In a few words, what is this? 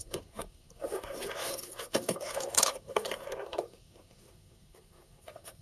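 ignition switch wiring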